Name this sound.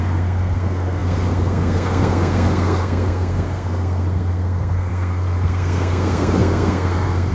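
ocean waves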